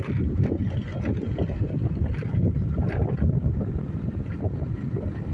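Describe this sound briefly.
Steady rumble of an open sightseeing train on the move, with gusty wind buffeting the microphone and a few short rattles.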